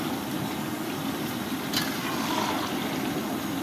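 Steady roar of a gas burner under a large iron wok of hot oil, with the oil bubbling around pieces being deep-fried. A single sharp clink, the slotted ladle against the wok, about two seconds in.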